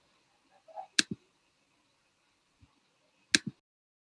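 Two quick pairs of sharp clicks over faint room tone coming through a video call, one about a second in and one near the end. Right after the second pair the audio cuts off suddenly to dead silence as the recording stops.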